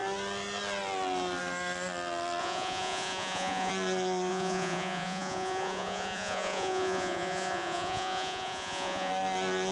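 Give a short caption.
Control-line model airplane's motor and propeller buzzing steadily as the plane circles on its lines, the pitch wavering up and down and the sound swelling and fading as it sweeps round past the microphone on each lap.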